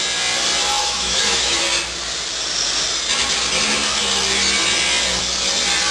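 Hand-held angle grinder cutting into the sheet-steel auger housing of a snowblower, a steady grinding whine with a brief dip in loudness about two seconds in, as damaged metal is cut out.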